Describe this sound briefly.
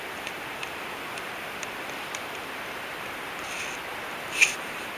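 Steady, even outdoor hiss.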